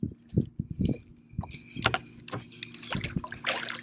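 Water splashing as a hooked lake trout thrashes at the surface and is scooped into a landing net beside a boat, with a louder splash near the end. Irregular knocks and thumps run through it, several a second.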